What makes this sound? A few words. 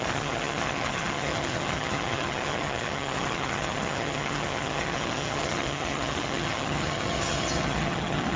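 fire truck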